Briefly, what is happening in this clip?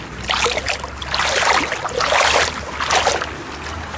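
Bare feet wading through shallow stream water, splashing with each step: about five separate splashes.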